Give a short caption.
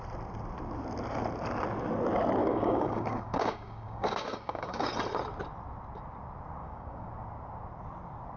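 Skateboard wheels rolling over rough, cracked asphalt, growing louder.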